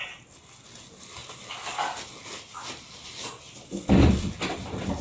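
Thin plastic disposable gloves rustling faintly as they are pulled on and smoothed over the hands, with one loud, sudden sound about four seconds in.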